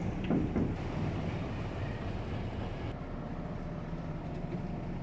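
Heavy diesel engine of a concrete transit mixer truck running steadily, a low even drone, with a brief louder noise about half a second in.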